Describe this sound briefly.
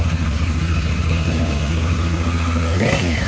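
Honda Africa Twin's 998 cc parallel-twin engine idling steadily just after starting.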